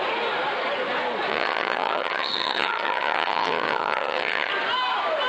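Spectators in a packed gymnasium talking over each other during a basketball game, with a basketball bouncing on the court.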